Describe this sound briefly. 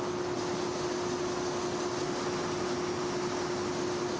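Class 37 diesel locomotive running along the line, a steady rushing drone with a constant hum.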